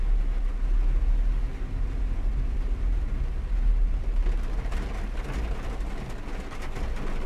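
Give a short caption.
Heavy rain drumming on a moving car's roof and windows, heard from inside the cabin over a steady low rumble of the car.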